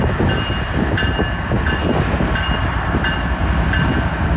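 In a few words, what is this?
diesel locomotive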